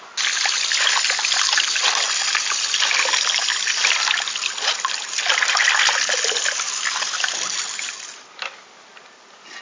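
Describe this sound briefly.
Water running from a hose pipe into a metal colander of pumpkin seeds while hands rub the seeds clean.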